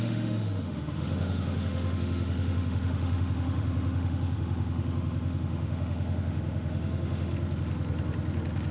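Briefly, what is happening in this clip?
A drag car's engine idling.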